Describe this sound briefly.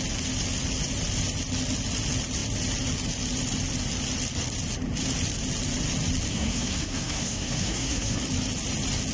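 Steady rushing noise inside a moving car's cabin in heavy rain: rain hitting the car and tyres hissing on the wet road, over a low steady hum from the car.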